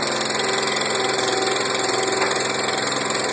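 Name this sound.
tractor engine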